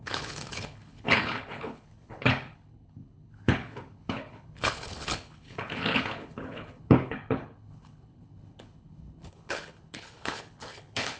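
A deck of oracle cards shuffled by hand: an irregular run of papery swishes and sharp card taps, with short pauses between bursts.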